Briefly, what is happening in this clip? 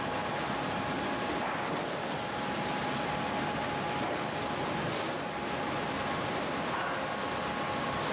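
Sawmill log-handling machinery running: the chain conveyors of the log deck rattling and clanking as a large oak log is carried onto the log carriage, over a steady machine hum with thin whining tones.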